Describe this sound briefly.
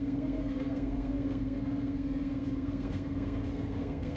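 A motor or engine running with a steady, constant hum at one pitch.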